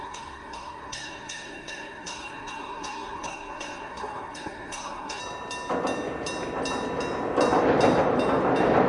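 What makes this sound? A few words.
crossing bell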